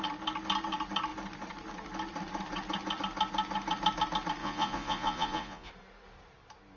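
Vintage all-metal Kenmore 148.1215 sewing machine running under its electric motor, stitching through two layers of cotton: a steady motor hum with rapid, even needle ticking. It stops about six seconds in.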